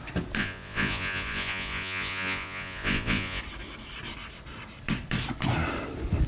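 Chalk writing on a blackboard: a few sharp taps of the chalk against the board, with faint scraping and rubbing between them.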